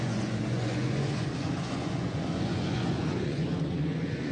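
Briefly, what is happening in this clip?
Dirt sportsman modified race cars running on a clay oval, their engines making a loud, steady drone.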